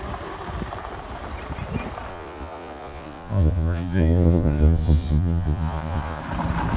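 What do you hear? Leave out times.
Electric golf cart riding over a gravel path: a low rumble of tyres on gravel mixed with wind buffeting the microphone.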